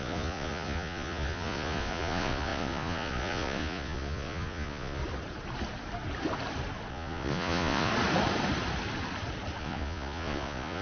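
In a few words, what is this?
sea waves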